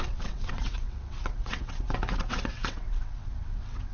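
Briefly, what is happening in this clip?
A deck of tarot cards being shuffled by hand.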